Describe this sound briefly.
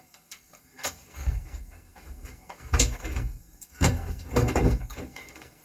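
Scattered light knocks and clicks with a few heavier low thuds.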